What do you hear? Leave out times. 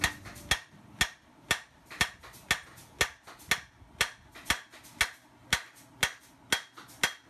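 Hammer striking a steel bar held against a scooter's rear wheel hub.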